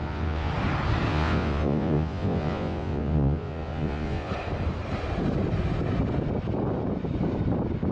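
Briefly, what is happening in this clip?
Jet engines of an Air Serbia Airbus A320-family airliner moving past close by: a loud, steady roar with a rumble underneath.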